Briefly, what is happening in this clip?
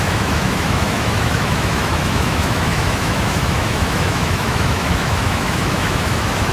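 Very heavy typhoon rain falling steadily, a dense, even hiss.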